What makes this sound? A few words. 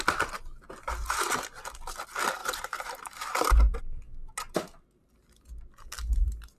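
card box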